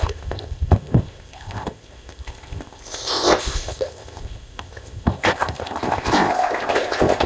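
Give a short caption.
Water sloshing and splashing as a bucket is dipped into a horse water trough and bailed out, in repeated, uneven bouts.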